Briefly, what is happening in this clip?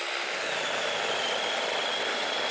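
Cordless mini chainsaw with a brushed electric motor switching on suddenly and running steadily as its chain cuts through a branch about 7-8 cm thick.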